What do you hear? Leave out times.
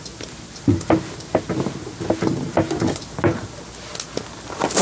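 Wooden rolling pin rolling out tortilla dough on a floured wooden table: irregular knocks and thuds of the pin and hands on the wood.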